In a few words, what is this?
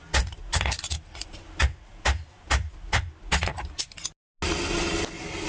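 hammer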